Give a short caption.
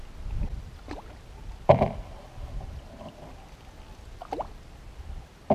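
Canoe paddling: a wooden paddle dipping and pulling through the water in separate strokes, with small splashes and drips.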